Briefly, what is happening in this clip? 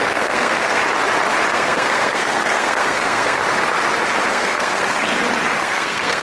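Audience applauding just after a concert band finishes a piece.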